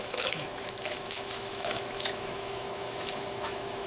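A raw chicken leg being pulled off the carcass by hand: faint crackling and tearing as the skin and joint give way, in a few short bursts during the first two seconds.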